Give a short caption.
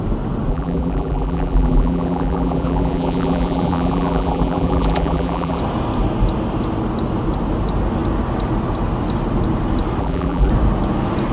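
Steady road and engine noise inside a car cabin as the car speeds up onto a highway.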